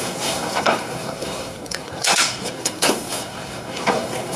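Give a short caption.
Electrical cables being handled and pulled through a metal distribution board: scattered rubbing, scraping and small clicks.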